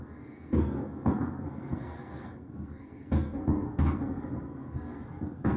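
Aerial fireworks bursting over a city: about six irregular, booming bangs, each trailing off in an echo.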